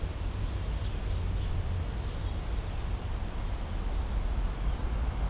Schönhausen, Elbe, train bridge - ICE passing
ICE train crosses river Elbe direction Berlin
(SD702, Audio technica BP4025)
Hämerten, Germany, 19 May 2012